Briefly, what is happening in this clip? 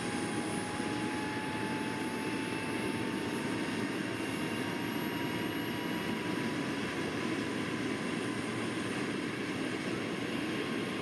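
Hughes 500 scale model helicopter's PHT-3 turbine running with a steady whine that rises slowly in pitch, over the rush of the spinning rotor.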